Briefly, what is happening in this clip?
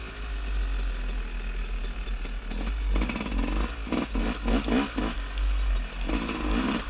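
2017 Yamaha YZ250's two-stroke single-cylinder engine heard on board while riding, its revs rising and falling again and again.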